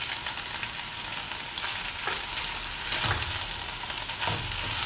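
Penne pasta and vegetables sizzling in a nonstick saucepan while being stirred with a plastic spatula: a steady frying hiss with light crackles and a few scraping strokes of the spatula, the loudest about three seconds in.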